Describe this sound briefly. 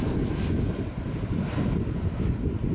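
Airbus A320-200 airliner passing low overhead on final approach, its two jet engines giving a loud steady rumble. A high whine over the rumble falls slightly in pitch as the aircraft goes by.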